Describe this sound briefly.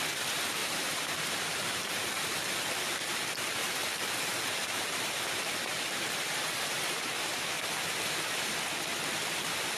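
Light rain falling on forest leaves: a steady, even hiss of drops, with now and then a single nearer drop ticking sharply.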